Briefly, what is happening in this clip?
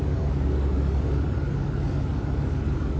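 Tour boat's engine running steadily with a deep, even hum.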